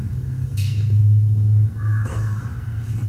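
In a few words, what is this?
room tone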